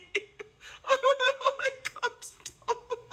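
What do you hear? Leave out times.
A woman laughing in an uncontrollable fit.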